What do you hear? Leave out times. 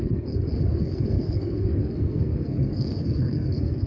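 Wind buffeting the microphone, a constant low rumble that rises and falls, with a steady high drone of insects above it.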